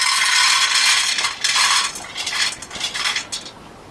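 Dried white maize kernels poured into a dry metal frying pan for toasting into cancha, clattering densely for over a second. They then rattle in shorter bursts as they are moved about the pan with a wooden spoon.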